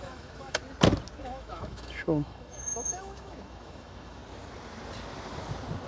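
Car door of a Fiat Siena shut about half a second in: one loud thump, just after a couple of light clicks.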